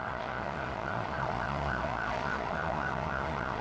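An emergency vehicle's siren sweeping up and down in pitch, quickening to about four sweeps a second in the second half, over low street-traffic noise.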